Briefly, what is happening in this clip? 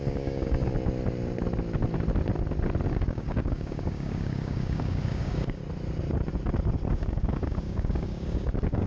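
Vehicle engine revving up and dropping back several times while driving over wet playa mud, over a constant rough rumble of wind and tyre noise.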